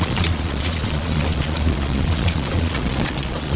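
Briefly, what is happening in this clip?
Rain and water ambience: a steady deep rumble with scattered drop-like ticks throughout.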